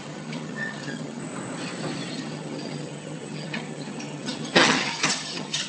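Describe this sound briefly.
Stainless steel wire hanger welding machine running.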